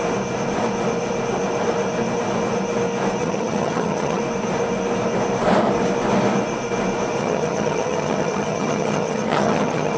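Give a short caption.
RIDGID K-50 sectional drain-cleaning machine running steadily, its motor whining as the spinning cable is fed into a blocked floor drain.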